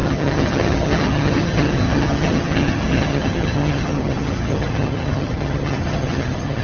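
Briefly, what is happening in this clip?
A freight train of empty steel hopper cars rolling across a steel girder railroad bridge overhead.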